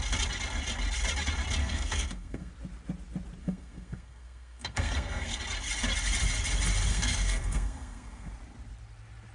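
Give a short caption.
Cold start of a 1975 Chevy K20's big-block V8 with long-tube headers, fed by a new carburetor with no choke. Just after catching, the engine runs unevenly.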